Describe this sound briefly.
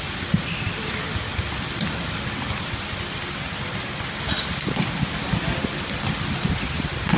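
A basketball bouncing and being dribbled on a wooden sports-hall floor, with sharp knocks throughout.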